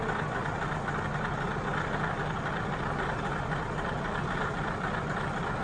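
Vintage diesel railcar's engine idling steadily while the car stands at the station, growing louder just at the end.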